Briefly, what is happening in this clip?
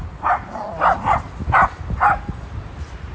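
A dog barking in play.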